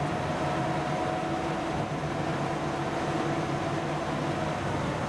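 Engine of an amphibious duck boat, a WWII-era DUKW, running steadily on the water. It is a loud, even drone with a constant hum, heard from the open passenger seats aboard.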